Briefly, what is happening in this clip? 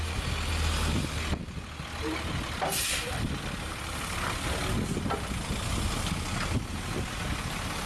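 International DT466E 7.6-litre inline-six diesel engine in a 2000 International 4800 truck running, getting gradually louder.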